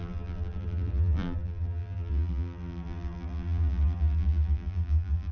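Volkswagen Kombi engine idling steadily, with one sharp click about one and a half seconds in.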